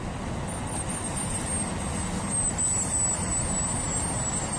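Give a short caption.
Inland motor tanker barge passing under way: a steady, low, even rumble from its diesel engine and hull through the water.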